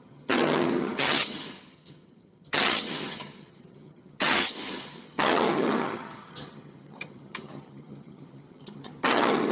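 Gunshots: about six loud single shots at uneven intervals, each with a long fading echo, and a few fainter cracks in between.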